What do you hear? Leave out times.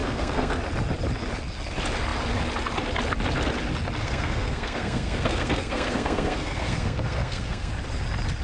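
Wind buffeting a camera microphone while riding a full-suspension mountain bike down a trail. There is a steady low rumble from tyres and ground, with occasional knocks and rattles from the bike over bumps.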